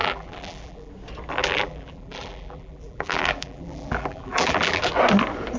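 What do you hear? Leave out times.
Dominoes on a wooden table.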